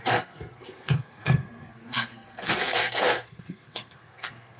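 Hockey trading cards being flipped through and handled in the hands over a glass counter: a series of short, sharp papery flicks and clicks, busiest about halfway through.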